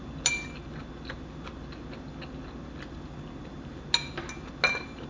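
A utensil clinking against a ceramic plate: three short, ringing clinks, one about half a second in and two close together near the end, with a few fainter ticks between.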